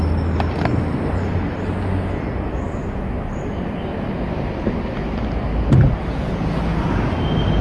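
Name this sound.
car door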